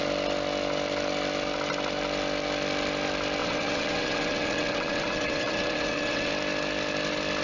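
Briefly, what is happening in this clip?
Small engine of a motorized bicycle running under way at a steady pitch.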